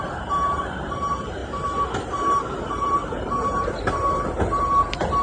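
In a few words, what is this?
back-up alarm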